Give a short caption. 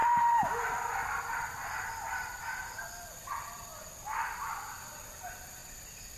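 Hunting dogs giving tongue in a chase.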